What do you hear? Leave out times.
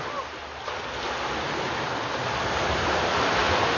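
Sea surf washing on a rocky shore, the rush swelling, easing and swelling again, with wind buffeting the microphone.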